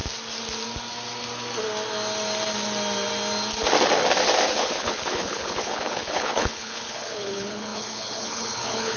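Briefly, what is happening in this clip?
Upright bagless vacuum cleaner running steadily, its motor pitch wavering a little as it is pushed back and forth over carpet.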